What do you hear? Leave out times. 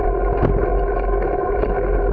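Bicycle riding on a paved residential street, heard from a camera mounted on the bike.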